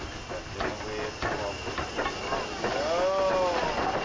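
Hunslet saddle tank steam locomotive passing slowly at close range, steam hissing, with irregular clicks and knocks from its wheels and running gear.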